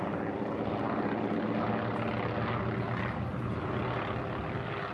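Two piston-engined propeller fighter planes flying overhead together, their engines making a steady, even drone.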